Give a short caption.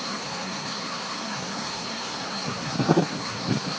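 Truck-mounted crane's engine idling steadily.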